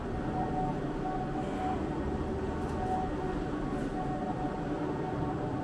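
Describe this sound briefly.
Wire-mesh pet cart being wheeled over a hard floor.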